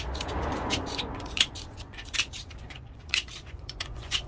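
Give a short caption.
BMW N62 V8 cylinder-head bolts being undone with an E12 Torx socket on a hand tool: irregular metallic clicks and scraping.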